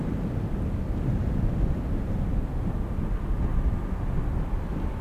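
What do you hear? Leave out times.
Steady low rumble of the passing bulk carrier White Fin, mixed with wind buffeting the microphone.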